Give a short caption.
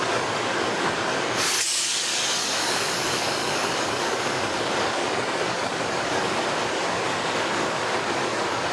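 A Metro-North M2-family electric multiple-unit commuter train rolling past and pulling away, with steady rumbling wheel and running noise.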